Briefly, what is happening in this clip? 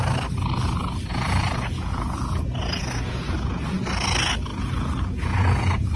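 Seal point Siamese cat purring steadily while it is being stroked, a contented purr.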